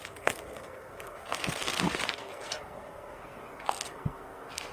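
A person biting into and chewing a big toasted falafel and guacamole sandwich: crunching of the bread crust and wet mouth noises, busiest about two seconds in, with a few separate clicks.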